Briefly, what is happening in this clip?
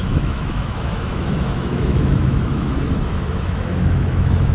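Ottobock B500 electric wheelchair driving along a tarmac path: steady hum of its drive motors over the rumble of its tyres rolling.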